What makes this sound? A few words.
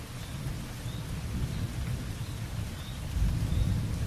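rumble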